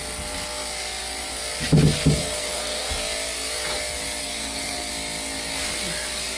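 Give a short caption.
Electric dog-grooming clippers fitted with a #5 blade running steadily as they shave a poodle-cross's coat at the front armpits. A few short knocks break through now and then.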